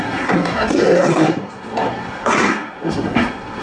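People laughing and talking, with a couple of sharp knocks, about half a second in and again past the midpoint.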